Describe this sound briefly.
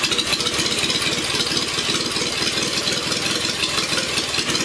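Electric starter cranking a Wisconsin THD two-cylinder air-cooled engine on its first cold start in about twenty years.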